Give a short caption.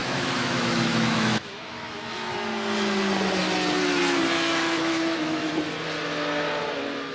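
BMW S1000RR's inline-four engine heard from onboard at track speed, its pitch rising and falling through the corners.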